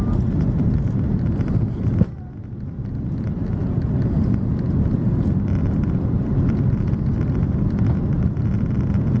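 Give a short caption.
Steady low cabin noise of an Airbus A340-300 on approach, its engines and the airflow over the airframe heard from a seat behind the wing.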